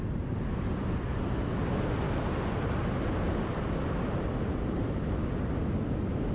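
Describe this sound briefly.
Loud, steady rush of wind over the microphone in flight.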